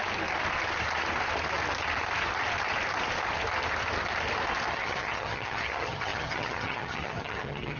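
Ringside audience applauding, many hands clapping at once, thinning out near the end.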